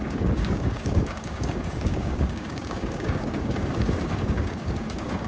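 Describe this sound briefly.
Steady rain-like hiss of a pole-and-line tuna boat's water sprays and the churned sea, with the boat's engine running underneath. Scattered sharp knocks come through it.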